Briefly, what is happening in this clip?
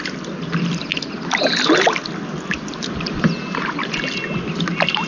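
Kayak paddling on calm water.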